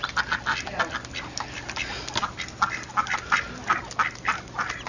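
Domestic ducks quacking in quick runs of short, repeated calls.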